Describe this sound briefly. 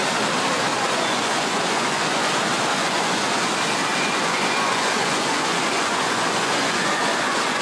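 FlowRider surf simulator running: its pumped sheet of water rushes steadily up the padded slope with a loud, constant rush.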